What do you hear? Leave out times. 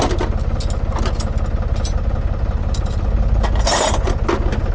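Small tractor engine idling steadily, with scattered sharp knocks and clicks over it.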